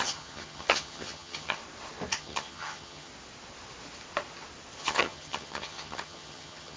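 Light, scattered clicks and knocks from a hand-held stick tool and its plastic fittings being handled, about a dozen sharp taps spread irregularly, with a small cluster of them about four and a half seconds in.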